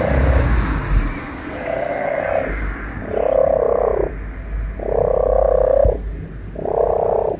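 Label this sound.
kitten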